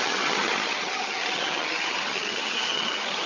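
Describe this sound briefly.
1/10 scale electric 4WD short course RC trucks racing on a dirt track: a steady noise of motors and tyres, with a high motor and gear whine rising and falling as the trucks accelerate and brake.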